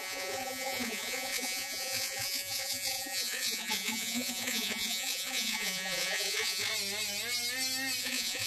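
Dremel rotary tool with a sanding drum grinding the polymer trigger guard of a Glock 26 frame to cut an undercut. The motor's whine wavers in pitch as it is pressed into the plastic, dipping briefly about five and a half seconds in.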